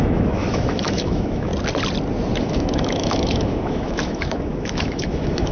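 Small waves lapping and slapping against a sit-on-top kayak's hull, with many short sharp splashes, over a steady low rumble of wind on the microphone.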